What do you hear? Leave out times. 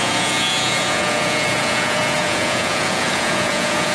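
Woodmaster WM-200B double-end CNC tenoning machine running, its spinning cutter heads milling tenons on the ends of wooden pieces. A steady machine whir under the rasp of cutters biting into wood.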